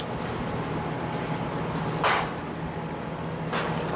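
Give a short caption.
Knife cutting and scraping along pork bone.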